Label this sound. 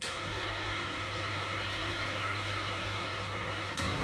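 blender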